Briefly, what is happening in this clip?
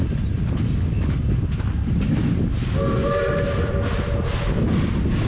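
A train running with a steady low rumble.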